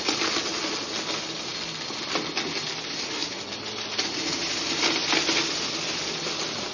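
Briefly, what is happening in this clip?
Upright bagless vacuum cleaner running steadily over carpet, its motor and airflow a constant hiss, with scattered small ticks as confetti is pulled into the head and bin.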